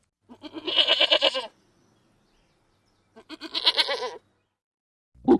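A goat bleating twice, each bleat about a second long with a quavering pitch. Near the end come two short, louder calls.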